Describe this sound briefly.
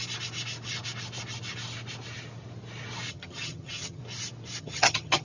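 Soft drawing stick scratching and rubbing across drawing paper in strokes, with scattered sharp taps. A faint steady low hum runs underneath.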